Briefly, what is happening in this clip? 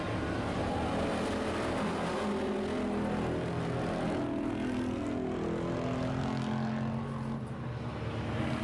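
Race pickup trucks' engines running loud and steady on the oval track. Several engines overlap, their pitch rising and falling as the trucks lift and accelerate through the corners.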